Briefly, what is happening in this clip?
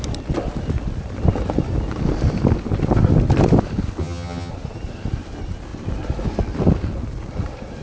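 Electric mountain bike riding over forest singletrack: wind rushing over the microphone and tyres rolling on dirt and dead leaves, with frequent sharp clicks and rattles from the bike over roots and bumps.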